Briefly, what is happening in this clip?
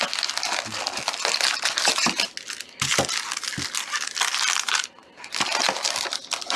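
Plastic wrapping being torn and crinkled as a trading-card hobby box is opened, in irregular bursts of tearing and crinkling.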